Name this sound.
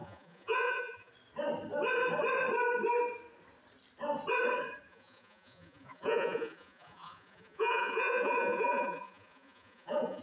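dog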